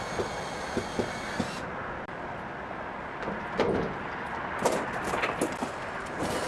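Footsteps and scattered knocks on a box truck's cargo floor and rear liftgate, over steady background noise. The loudest knock comes about three and a half seconds in, with a cluster of knocks near the end.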